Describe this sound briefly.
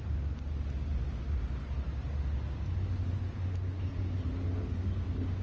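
Steady low engine rumble, with several sharp snips of bonsai scissors cutting twigs.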